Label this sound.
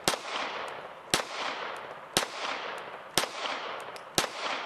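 pistol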